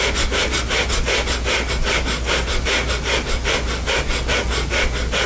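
A woman breathing rapidly in and out through her nose in short, shallow strokes, a fast, even rhythm of about three strokes a second.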